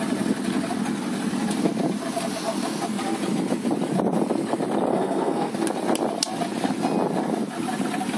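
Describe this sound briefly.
A motorboat's engine running steadily, heard from on board.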